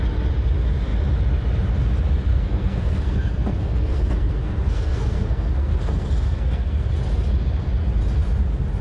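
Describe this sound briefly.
Freight train cars rolling slowly past close by.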